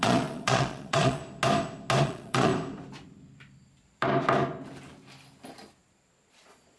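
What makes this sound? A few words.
hammer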